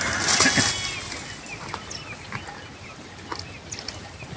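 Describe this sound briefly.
Two bleats from livestock over a faint background with small bird chirps.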